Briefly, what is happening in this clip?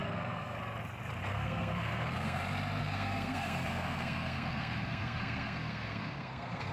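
New Holland compact tractor's diesel engine running steadily under load as it pulls a disc plough through the soil.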